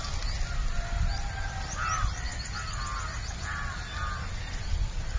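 Birds calling: a run of short, repeated calls through the middle, with faint higher chirps, over a steady low rumble.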